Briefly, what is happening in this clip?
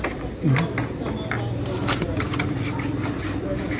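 Plastic clicks and knocks as a washing machine's water level pressure sensor is pushed out of its clips and pulled free, over a steady low hum.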